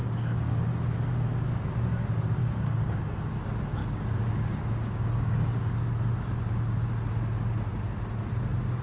The Drive West Avenue Moorfield Moor Road South
Roadworks stop/start the traffic
A steady drift of people
from the coffee van
Rooftops of moss-grown tiles
A cupola
pagoda style
with a weathervane
England, United Kingdom, 19 February, 10:30